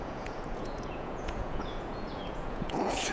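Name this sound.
finger snap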